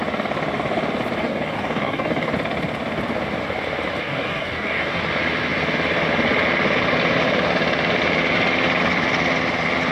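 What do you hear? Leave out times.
Firefighting helicopters running steadily, their rotors beating rapidly: a Chinook overhead and a Sikorsky Firehawk hovering low over the lake to take on water.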